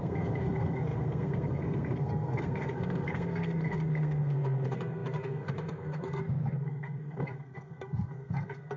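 Electric moped's motor whining steadily over wind and road noise while riding, then easing off as the bike slows to a stop about two-thirds of the way through. Sharp clicks rattle in the second half from a loose camera mount.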